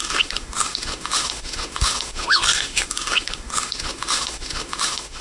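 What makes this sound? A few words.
chewing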